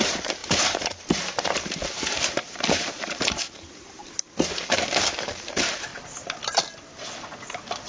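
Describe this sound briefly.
Hands tossing and squeezing a salad of grated carrot, onion and herbs in a large metal basin: dense, crackly rustling in long spells.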